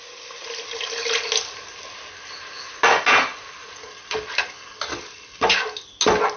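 Water poured into a nonstick pot of fried tomato-onion masala, followed a second or so later by a plastic slotted spatula stirring it, several short sharp scrapes against the pan.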